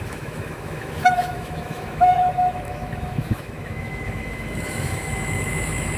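Train horn giving two short blasts, the second a little longer, over the low rumble of a train. A steady high whine then sets in and grows louder.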